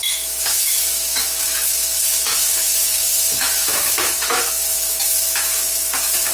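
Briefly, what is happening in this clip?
Chopped onions sizzling in hot avocado oil in a stainless steel pan, the sizzle starting abruptly as the onions go in. A spoon scrapes and clinks against the pan as they are stirred.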